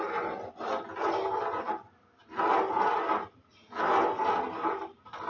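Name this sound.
spoon scraping pot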